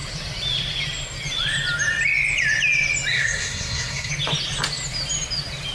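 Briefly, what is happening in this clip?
A chorus of small birds chirping and twittering, many short repeated notes overlapping, over a low steady hum.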